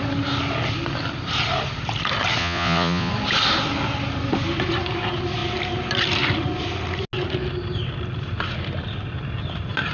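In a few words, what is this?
wok cooking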